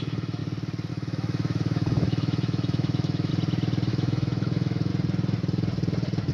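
Motorcycle engine running steadily under way, with a rapid even firing beat. A short high-pitched beep sounds right at the start.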